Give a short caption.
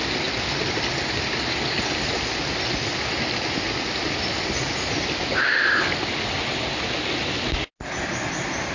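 Steady rush of flowing water, even and unbroken.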